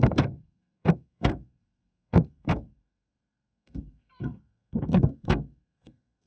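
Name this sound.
handling noise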